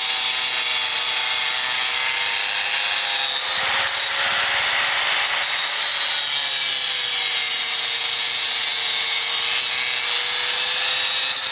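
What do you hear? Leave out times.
Angle grinder with a thin cut-off disc running steadily while cutting through rusty steel plate from an old disc plough: a hissing grind over the motor's whine, whose pitch sags slightly a few times as the disc bites.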